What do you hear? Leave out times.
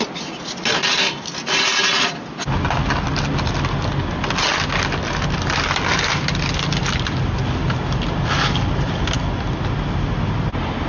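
Small hard objects, metal among them, clinking and jangling in several short bursts.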